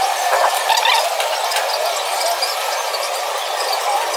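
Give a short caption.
Utensils knocking and scraping against a pot as a cap is stirred in a dye bath, in a few short clusters of clicks over a steady, thin-sounding hiss.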